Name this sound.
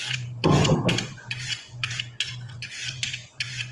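peeling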